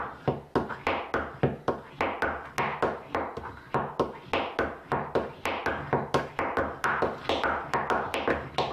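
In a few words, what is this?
card scraper burnishing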